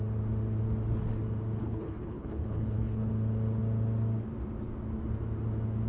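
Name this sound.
car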